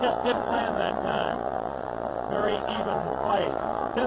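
A man's voice giving boxing commentary, quieter than the surrounding narration and not clearly made out, over a faint steady background.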